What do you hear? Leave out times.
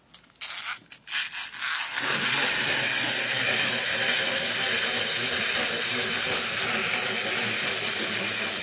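Two small plastic wind-up walking toys running together, their clockwork mechanisms giving a steady buzzing whir as they walk across a tabletop, after a few clicks as they are wound and set down.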